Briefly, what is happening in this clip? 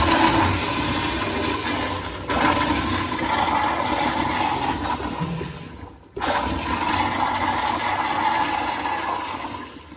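Commercial toilet's handle-operated flush valve pushed, sending a sudden loud rush of water into a Kohler 1.6-gallon bowl.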